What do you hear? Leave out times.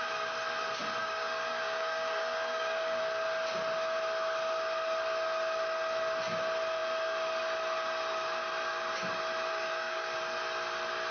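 Two-post car lift's electric hydraulic pump motor running steadily with a high whine as it raises the car.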